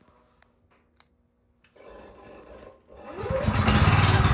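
Champion 4250-watt open-frame inverter generator's gas engine being started cold on its electric starter. After a few faint clicks it cranks briefly about one and a half seconds in, then catches about three seconds in, revs up and runs loudly and steadily.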